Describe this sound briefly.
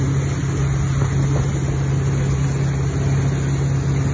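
Towing boat's engine running steadily at wake-surfing speed, a constant low drone that does not change in pitch, with the wake's churning water rushing underneath.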